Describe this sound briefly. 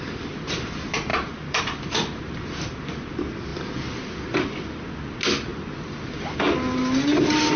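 Samsung ML-1210 laser printer going through its power-on warm-up cycle: a scattering of sharp clicks from its mechanism.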